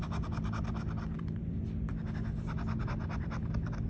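Scratch-off lottery ticket (Gold Rush Limited) having its coating scraped off with a scratching tool in quick, even strokes, several a second.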